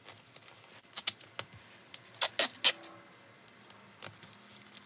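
Duct tape being pulled off the roll in a few short, sharp rips and pressed over a torn seat, with hands rustling over the foam padding and seat covering.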